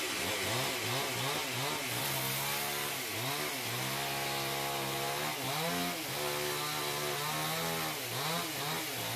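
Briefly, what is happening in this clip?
A band sawmill cutting a hard acacia log.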